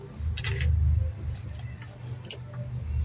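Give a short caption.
Scattered sharp clicks and ticks of hand tools and screws being worked at a metal electrical box, over a low rumble of wind on the microphone.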